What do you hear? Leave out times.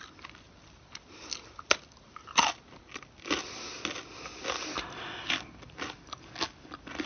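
Close-miked chewing and crunching of food, an irregular run of crisp crunches and wet mouth sounds.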